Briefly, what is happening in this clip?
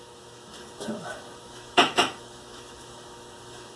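A steady electrical hum, with a few light clicks and knocks from a pencil and paper template being handled on a desk.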